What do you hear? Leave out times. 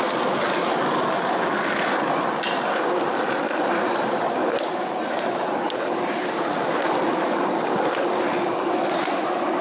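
Skateboard wheels rolling over asphalt in a steady rumble, with a few faint clicks over cracks in the road.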